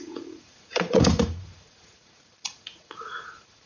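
Gallagher M600 electric fence energizer firing, heard as faint sharp ticks about every second and a half while it pulses into an analog fence voltmeter. A louder short thump comes about a second in.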